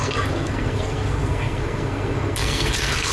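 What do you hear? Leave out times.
A hand swishes dried peas in a bowl of water.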